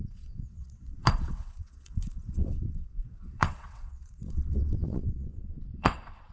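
Three sharp strikes about two and a half seconds apart, each with a short ringing tail, over low rumbling and knocking.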